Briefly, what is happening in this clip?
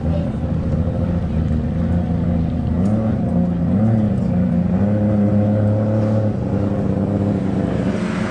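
Performance cars' engines accelerating hard in side-by-side roll races.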